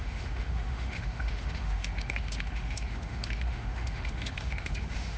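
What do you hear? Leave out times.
Eating sounds.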